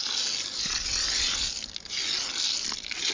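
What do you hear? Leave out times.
Water poured in a thin stream from a plastic cup into a plastic bucket of dry seed, trickling steadily onto the seeds to wet them for inoculation.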